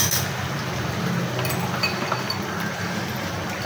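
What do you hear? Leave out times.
Utensils clinking and scraping on metal as cream is scraped from a bowl into an aluminium karahi and stirred in with a wooden spoon.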